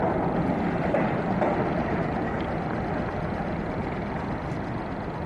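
W-class electric tram running away along the track: its wheels click twice over rail joints between one and two seconds in, and the steady running noise slowly fades.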